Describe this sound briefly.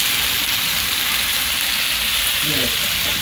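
Jerk-sauced chicken pieces sizzling on a hot flat metal griddle: a steady frying hiss.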